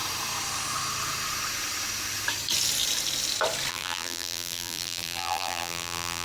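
Kitchen tap running steadily into a sink as an empty soup can is filled with water for a slow cooker, with two short clinks of the metal can about two and a half and three and a half seconds in.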